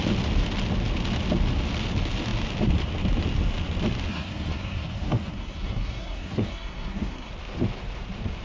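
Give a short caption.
Heavy rain and tyre spray heard from inside a car, a steady hiss that fades as the car slows into stopped traffic.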